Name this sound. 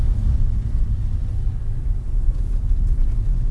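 car engine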